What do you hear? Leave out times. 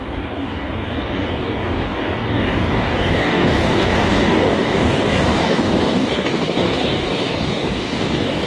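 A train passing close by.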